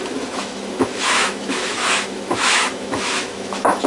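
Parchment paper rustling on a metal baking sheet as pizza dough is pressed and spread out by hand, in several short rustles, with two sharp, louder sounds near the end.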